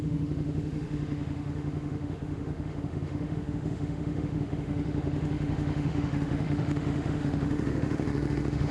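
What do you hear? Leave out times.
Motorcycle engine running.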